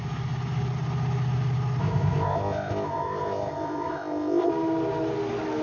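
EMD diesel locomotive passing close at speed, its engine drone giving way about two and a half seconds in to a long multi-tone air horn blast lasting about three seconds, which drops slightly in pitch near the end as it goes by.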